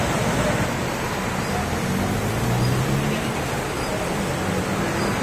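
Vehicles ploughing through a flooded street: a steady rush of water with the drone of engines, a fire engine's engine growing louder as it passes around the middle.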